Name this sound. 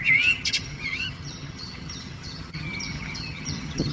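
songbird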